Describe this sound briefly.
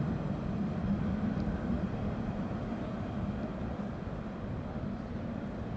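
Electric low-floor tram passing close by on street track: a steady low running noise of wheels and motors, with a faint steady high whine, amid city traffic.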